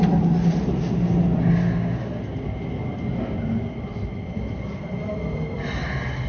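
Keikyu electric train cars moving past close by at low speed: a steady rumble of wheels on rail, with a steady high whine joining about five and a half seconds in.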